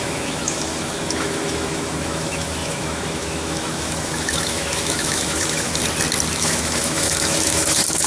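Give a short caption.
Water trickling and splashing around a small aluminium fishing boat over a steady low hum.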